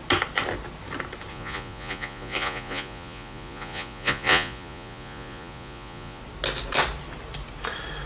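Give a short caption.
Scattered small clicks and taps of a precision Phillips screwdriver working the screws of the hard-drive retaining bracket inside a 2012 MacBook Pro's aluminium case, the tool knocking on metal now and then.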